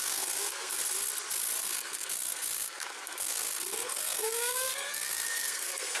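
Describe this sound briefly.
Sandpaper rubbed by hand over painted pallet-wood boards, a scratchy rasp in quick back-and-forth strokes.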